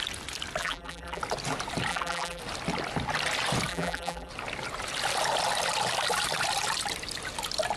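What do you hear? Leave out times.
Hands swishing and splashing sorrel leaves in a plastic basin of water.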